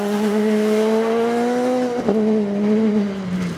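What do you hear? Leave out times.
Rally cars driven flat out on a stage, one clip after another: engines revving hard, pitch rising and dropping through gear changes as each car passes. The clips are cut together with several sudden breaks.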